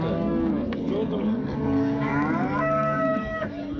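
Cattle mooing: long, overlapping low calls, with a higher-pitched call late on that ends shortly before the close.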